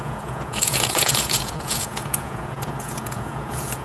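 Handling of foil trading cards and their packaging: a few light clicks and taps, the sharpest about a second in, over a faint steady low hum.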